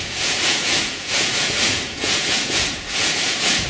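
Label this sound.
swishing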